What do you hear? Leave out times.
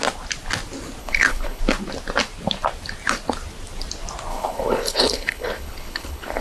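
Close-miked eating of chocolate whipped cream and a fresh strawberry: a dense, irregular run of wet mouth clicks and chewing.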